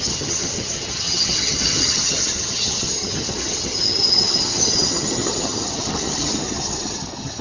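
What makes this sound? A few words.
train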